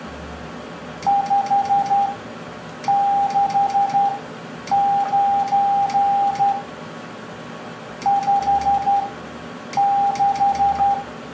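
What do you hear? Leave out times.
Morse code (CW) sent by hand on a straight key: a steady beep keyed into dots and dashes, in character groups separated by short pauses. Faint clicks and a low hum go with each keyed element.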